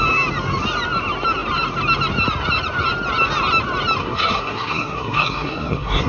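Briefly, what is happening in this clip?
A flock of birds calling, many short calls overlapping without a break, with a faint low hum that comes and goes underneath.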